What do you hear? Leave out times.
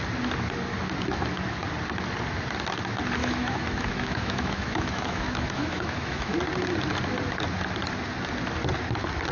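Steady heavy rain, a continuous hiss with many sharp taps of drops landing close by.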